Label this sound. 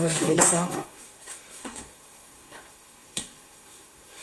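tarot cards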